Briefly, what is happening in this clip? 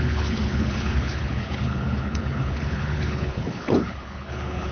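Pickup truck's engine idling with a steady low hum, heard through the open cab door.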